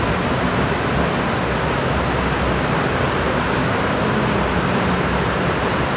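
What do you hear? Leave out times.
A steady, even hiss of background noise that does not change.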